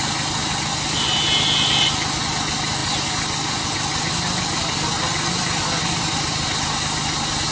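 Vehicle engines idling steadily with the vehicles stopped, a low even running sound, with a brief high tone about a second in.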